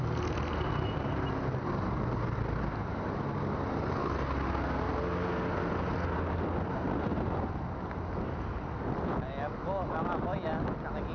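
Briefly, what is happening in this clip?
Steady rush of wind and road noise on a bicycle-mounted action camera riding downhill, with motor traffic running alongside.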